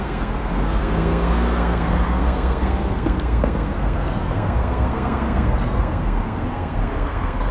Berlin: Vermessungspunkt Friedelstraße / Maybachufer - Klangvermessung Kreuzkölln ::: 15.04.2011 ::: 11:51